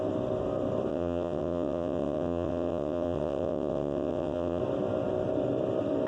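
Steady low hum, with a few sharp clicks near the end.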